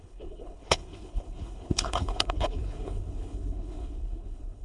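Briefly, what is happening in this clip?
A passenger lift travelling up: a low steady rumble from inside the car, broken by a few sharp clicks and knocks.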